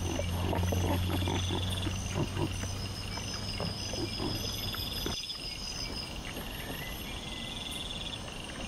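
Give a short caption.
Wild boar sow and piglets feeding: scattered short clicks and rustles.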